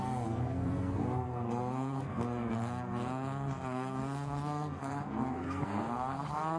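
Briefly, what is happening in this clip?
Drift cars in a tandem run on a wet track, heard from inside the chasing car: engines revving up and falling back over and over as the cars slide, with tyre squeal.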